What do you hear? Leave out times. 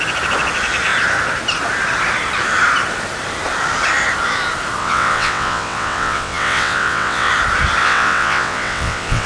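A continuous chorus of many birds calling, short overlapping calls with no break.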